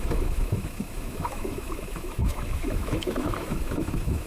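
Small waves lapping and slapping irregularly against the wooden hull of a drifting fishing boat, over a low rumble of wind on the microphone.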